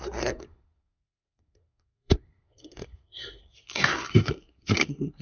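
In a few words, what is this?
rustling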